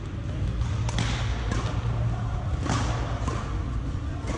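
Badminton rackets striking a shuttlecock in a doubles rally: several sharp hits about a second apart, over a steady low hum.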